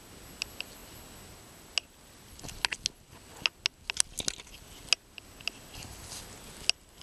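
Irregular sharp clicks and crunches of stones and gravel underfoot, most of them bunched around the middle.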